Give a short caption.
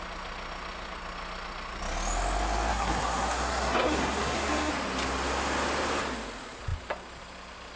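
John Deere backhoe loader's diesel engine running and revving up under load several times as the hydraulic arm and bucket work, with a few sharp clanks of the bucket and linkage.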